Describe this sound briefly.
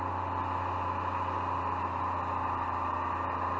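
Snowmobile engine running steadily at trail speed while towing a homemade groomer through snow.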